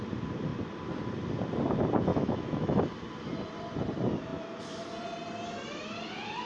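New York City Subway train at the platform: two loud bursts of hiss, then an electric whine with several overtones that climbs in pitch and levels off as the train's propulsion starts up.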